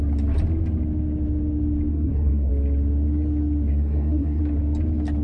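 Excavator's diesel engine and hydraulics running steadily, with a low hum and a steady whine, as the concrete pulverizer attachment works the rubble. A few sharp cracks come through, one about half a second in and two near the end.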